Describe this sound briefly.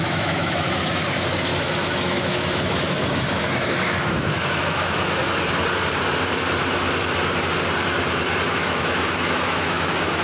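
Maxxi Bimo Xtreme 2.0 L rice combine harvester running under load while harvesting: a loud, steady engine drone mixed with the noise of its cutting and threshing machinery.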